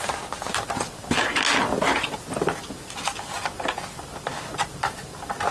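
Scattered faint clicks and short scrapes of the Alienware X17 R2 laptop's base plate being pried up by hand and with a pry tool, its edge clips working loose; the strongest click comes about one and a half seconds in.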